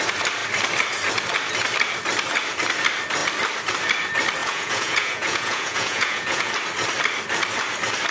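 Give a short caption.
Power loom running, a loud, steady, rapid mechanical clatter that goes on without a break.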